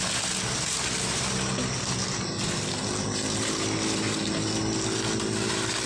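A long bamboo harvesting pole brushing and knocking through leaves, loudest right at the start with a single click about half a second in, then a steady, even rustling hiss.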